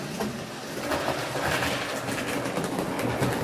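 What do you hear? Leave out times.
Model diesel locomotive running along the track, its motor and wheels making a steady rumble with small clicks over the rail joints and points.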